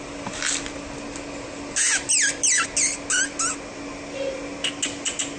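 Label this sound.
puppy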